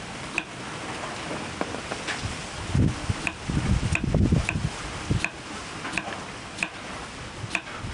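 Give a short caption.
Kitchen knife slicing cucumber on a wooden chopping board, a sharp knock each time the blade meets the board.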